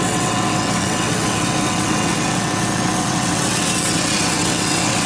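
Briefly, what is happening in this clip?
YM3000 grass chopper running on its small petrol engine while cassava stems and leaves are fed into the blades.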